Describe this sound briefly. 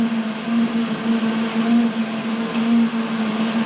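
Countertop blender running with eggs, oil and orange pieces in the jar.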